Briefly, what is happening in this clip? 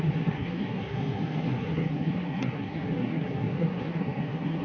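Combine harvester running at work, heard from inside the cab.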